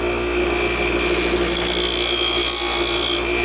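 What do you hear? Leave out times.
An 8-inch bench grinder running steadily with its motor hum, while a strip of spring steel held in locking pliers is ground against the wheel in repeated passes.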